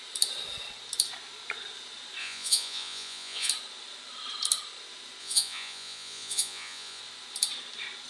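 Computer mouse button clicking about once a second, each a short sharp click, with faint hiss between.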